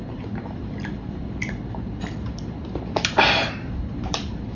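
Close-miked mouth sounds of a person drinking from a plastic bottle: small swallowing and lip clicks, then one short, louder noisy sound about three and a half seconds in.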